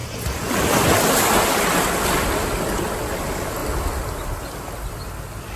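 Ocean surf: a wave breaks about a second in and washes out over the next few seconds. Under it runs a steady low rumble of wind buffeting the microphone.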